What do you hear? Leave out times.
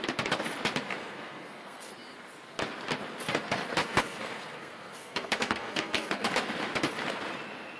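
Aerial fireworks display: shells bursting with rapid bangs and crackling, in waves that each swell and fade.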